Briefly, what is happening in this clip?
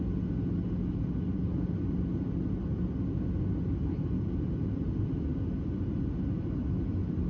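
Steady airliner cabin noise from a window seat over the wing of a Boeing 737-700 on approach: the drone of its CFM56-7B turbofan engines and the rush of air past the fuselage.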